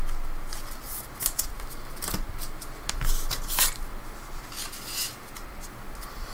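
Topps baseball cards being handled: cards slid and flicked against one another in an irregular string of short, crisp scrapes and flicks.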